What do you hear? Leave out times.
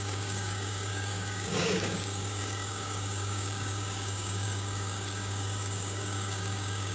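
Sewing machine running steadily with a constant hum while stitching the fabric of a cap brim.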